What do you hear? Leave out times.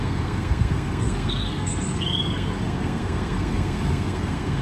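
Hitachi Class 802 bi-mode train standing at the platform with its underfloor diesel engines running: a steady low hum.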